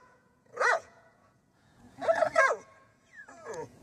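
A dog barking on command: one short bark about a second in, two or three more around two and a half seconds, then a falling yelp near the end.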